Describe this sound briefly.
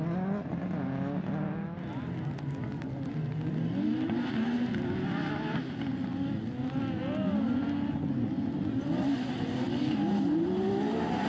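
Autocross racing cars' engines revving hard, several at once, their pitch rising and falling again and again as they accelerate, lift and shift through the corners.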